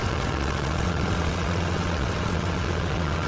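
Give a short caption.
Farm tractor's diesel engine running steadily at a constant speed, heard close from the driver's seat.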